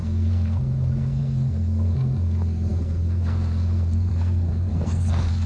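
Jet ski engine idling with a steady low hum, with water sloshing around the hull and a splash near the end as a fish is netted.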